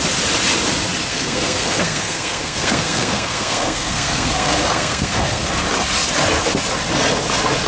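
Steady rush of wind and water on a sailboat under way in about 15 knots of wind, with the wind buffeting the camcorder microphone; it fades out near the end.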